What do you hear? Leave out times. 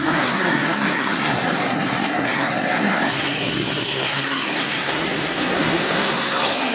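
Motocross dirt bike engines revving and racing, several bikes at once, with pitch rising and falling as the riders work the throttle.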